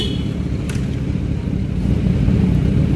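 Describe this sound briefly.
Motorcycle engine idling with a steady low rumble.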